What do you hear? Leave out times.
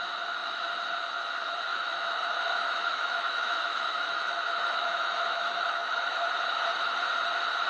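Steady rush of wind and road noise at cruising speed, heard through a motorcycle-mounted camera, with a constant hum in it.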